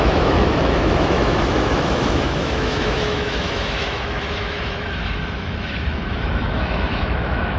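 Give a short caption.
Jet noise from a Qantas Airbus A380's four Rolls-Royce Trent 900 turbofans as the airliner touches down and rolls out on the runway.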